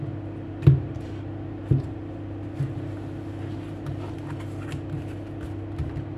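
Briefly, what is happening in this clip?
Oracle cards handled on a table.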